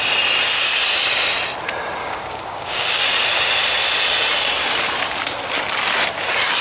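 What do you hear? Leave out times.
Air rushing and nylon rustling as a pump sack is pressed to inflate an inflatable sleeping pad, in three long pushes.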